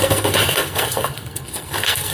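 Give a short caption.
Plastic mailer bag being handled and opened by hand: irregular light crinkling and rustling.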